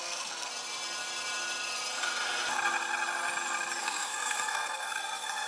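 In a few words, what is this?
bandsaw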